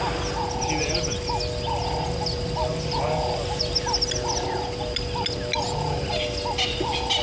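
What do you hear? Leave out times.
Morning bird chorus in the bush: several birds calling over one another.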